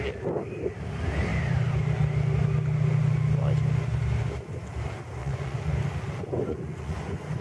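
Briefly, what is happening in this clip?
Vintage racing car engines running and pulling away on a wet track.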